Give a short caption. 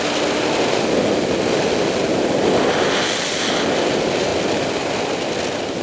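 Steady rush of road and wind noise from a moving vehicle.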